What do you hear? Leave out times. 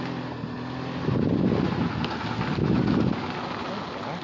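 Wind noise on a handheld camera's microphone.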